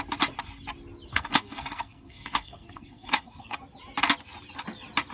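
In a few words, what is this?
socket wrench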